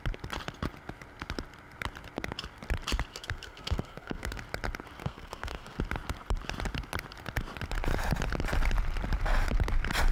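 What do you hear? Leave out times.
Freezing rain pattering densely on an ice-crusted tarp, tent and snow, as a steady mass of small irregular ticks.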